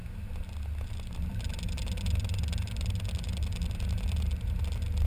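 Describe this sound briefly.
Mazda MX-5 Miata driving with the top down, heard from the open cockpit: a steady low rumble of engine and road noise.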